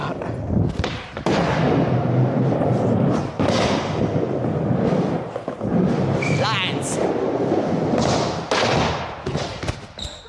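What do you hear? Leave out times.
Skateboard wheels rolling over wooden skatepark ramps, broken by several sharp clacks and thuds of the board popping and landing.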